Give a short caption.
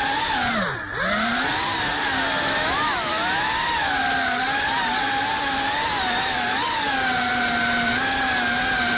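FPV quadcopter's brushless motors whining loudly and steadily, the pitch sliding down and back up with throttle changes.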